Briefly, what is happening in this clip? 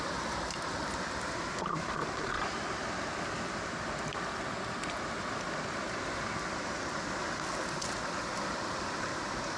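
Steady rush of flowing river water.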